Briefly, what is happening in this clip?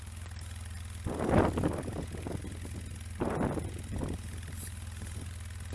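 An engine idling steadily with a low hum.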